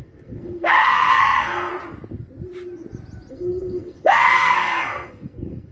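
A man gives two long, loud, wordless hollers, each about a second long, about three seconds apart: a pigeon flyer calling to his flock in the air.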